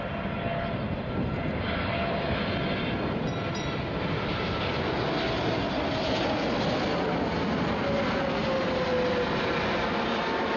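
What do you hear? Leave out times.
Jet engines of a Boeing 777 airliner on final approach, a loud steady rush that swells as the plane nears.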